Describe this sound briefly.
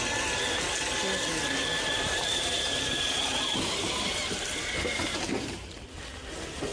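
RC crawler truck's electric motor and gear drive whining as it crawls.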